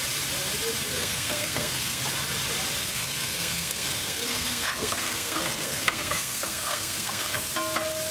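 Egg mixture with onion and tomato sizzling in oil on a hot flat griddle, a steady loud hiss. In the second half a metal spatula scrapes and clicks on the griddle as the mixture is gathered up.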